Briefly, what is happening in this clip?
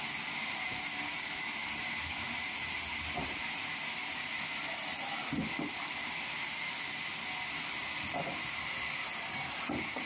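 Large vertical band saw running and cutting through log slabs, a loud steady hiss. A few short knocks come as the wood is shifted on the steel table.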